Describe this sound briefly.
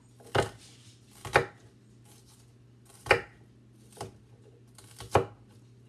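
Chef's knife chopping a small white onion on a wooden cutting board: about a dozen separate knocks of the blade against the board, unevenly spaced.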